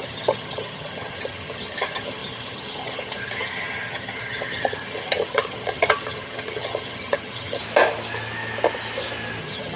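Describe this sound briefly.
Scattered small clicks and metallic taps from an LED headlight bulb being seated in a chrome headlight reflector and its wire retaining clip.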